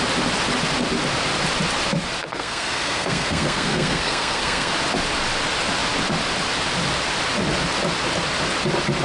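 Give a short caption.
A steady rushing hiss, rain-like, with a few soft knocks here and there.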